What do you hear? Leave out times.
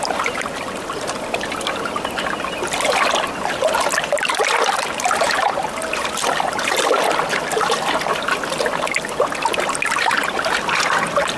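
Water trickling and splashing gently in an irregular patter.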